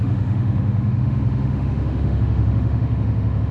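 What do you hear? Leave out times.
Caterpillar C13 ACERT diesel engine of a 2009 NABI 416.15 transit bus running, heard from aboard the bus.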